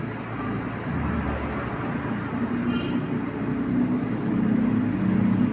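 A low motor rumble that grows gradually louder.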